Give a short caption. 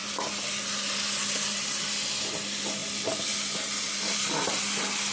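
Raw seasoned chicken pieces tipped into a pot of hot oil and fried curry powder, sizzling steadily.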